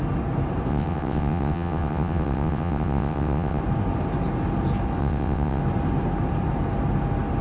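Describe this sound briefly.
Steady cabin noise of an Airbus A320 in cruise, heard from a window seat over the wing: the jet engines' low roar and rushing airflow, with a steady whining tone above it.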